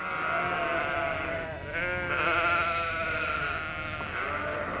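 A lamb bleating: two long, wavering calls, the second starting about one and a half seconds in.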